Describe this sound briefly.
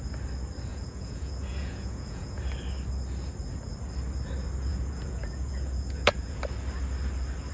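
Crickets chirring steadily in a continuous high-pitched drone, with a low rumble underneath and a few short sharp clicks.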